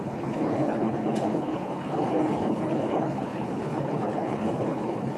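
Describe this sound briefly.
Shanghai Metro type 12A01 train running at speed through a tunnel, heard from inside the car: a steady, loud running noise of wheels on rail and air in the tunnel.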